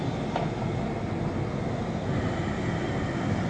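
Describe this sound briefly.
Steady rumbling noise with a few faint clicks.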